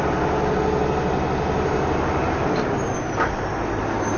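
Peterbilt semi-truck's diesel engine running steadily under way, with road noise, heard from inside the cab.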